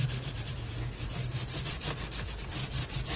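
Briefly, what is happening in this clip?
Oil pastel scribbling on watercolour paper, faint rapid back-and-forth strokes as it fills in a shape without blending.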